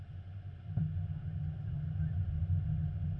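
Cockpit noise of an Airbus A321 descending on approach: a steady low rumble that steps up louder just over half a second in.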